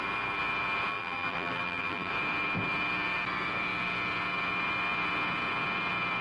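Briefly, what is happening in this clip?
Hidden motion-picture camera running, a steady whirring hum.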